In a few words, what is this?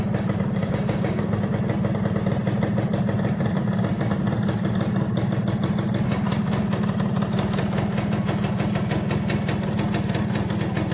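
motorcycle engine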